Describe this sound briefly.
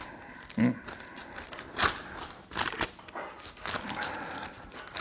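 Paper crinkling and rustling under hands pressing and turning a large raw ground-beef meatloaf.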